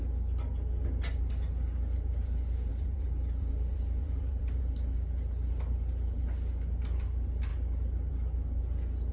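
A steady low hum, with a few faint small plastic clicks as twist-on wire nuts are unscrewed by hand from a light fixture's power wires.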